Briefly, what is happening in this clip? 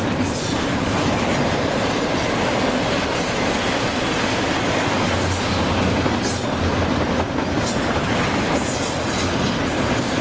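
Union Pacific double-stack intermodal well cars rolling past at speed: a steady rumble and clatter of steel wheels on the rails, with occasional clacks.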